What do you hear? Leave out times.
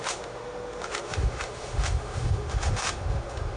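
Plastic 3×3 puzzle cube being turned by hand: irregular clicks as its layers are turned and snap into place.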